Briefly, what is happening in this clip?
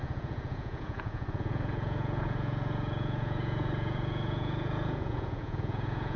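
Small motor scooter engine running steadily while under way.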